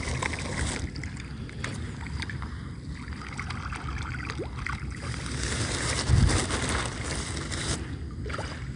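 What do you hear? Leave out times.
Wind rumbling on the microphone, with a broad hiss that swells and fades several times.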